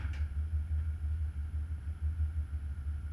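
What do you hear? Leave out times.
Steady low machinery drone throughout.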